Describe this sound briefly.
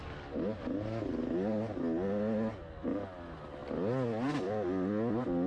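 Dirt bike engine revving hard, its pitch climbing and dropping again and again as the throttle is worked and the bike shifts through the gears.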